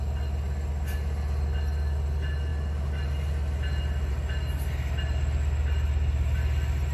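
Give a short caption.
A West Coast Express diesel commuter train running by.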